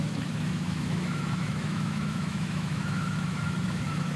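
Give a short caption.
A steady low mechanical hum, like an engine running.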